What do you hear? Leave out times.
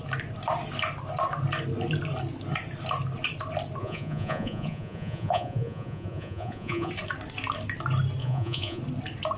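Orange-juice and cornflour sauce bubbling and spattering in a nonstick wok over raised heat while a silicone spatula stirs it briskly. Irregular soft ticks and scrapes run over a faint low hum.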